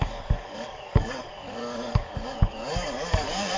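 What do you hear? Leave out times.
Suzuki RM 85 two-stroke single-cylinder engine revving up and down again and again as the bike is ridden hard over a dirt motocross track. Several sharp knocks stand out over the engine.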